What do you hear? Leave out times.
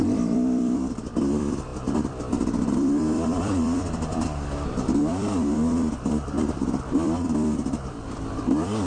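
Yamaha dirt bike engine being ridden hard, its pitch rising and falling over and over as the throttle is opened and closed.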